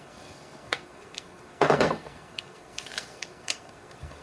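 Small plastic blaster parts and hand tools clicking and tapping on a worktable. A sharp click comes about a second in, a louder scraping sound lasts about half a second around two seconds in, and a few light ticks follow.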